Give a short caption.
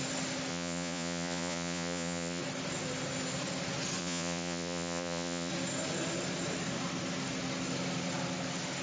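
Labeling machine running steadily: a motor hum with a constant high whine, and a few light clicks.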